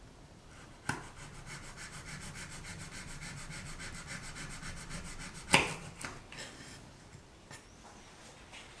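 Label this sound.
knife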